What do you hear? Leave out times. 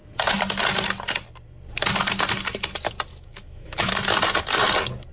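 A car tyre rolling over and crushing brittle objects, giving repeated bursts of crunching and cracking over the steady low hum of the car's engine running.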